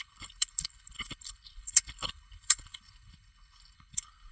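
Irregular sharp little clicks and ticks, about eight in a few seconds, as salmon is picked apart by hand and eaten.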